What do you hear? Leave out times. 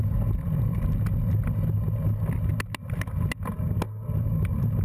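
Steady, loud low rumble of wind and road noise on a bicycle-mounted camera while riding in a race pack, with a few brief knocks where the sound dips for a moment.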